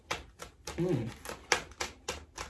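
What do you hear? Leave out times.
A deck of tarot cards being shuffled and handled, giving an irregular run of crisp clicks and snaps.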